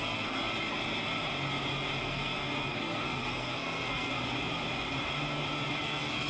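Steady hum and hiss of a car cabin in stopped freeway traffic, with the engine idling and the car creeping forward.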